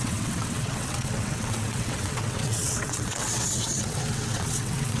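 Heavy rain pattering steadily, heard from under a car's open tailgate. A brief rustle and a few clicks of handling come about three seconds in.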